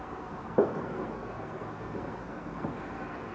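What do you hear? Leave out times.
Distant fireworks going off.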